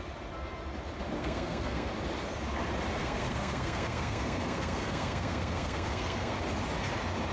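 A freight train hauled by a JR Freight EF210 electric locomotive passing at speed, followed by container wagons. The sound grows louder over the first few seconds as the locomotive arrives, then holds as a steady noise of the wagons rolling by.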